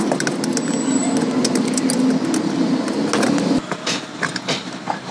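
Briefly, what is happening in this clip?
Small metal clicks, knocks and rattles of a hurricane lantern's parts being handled and fitted together: the wire bail, the perforated globe cage and the top cap.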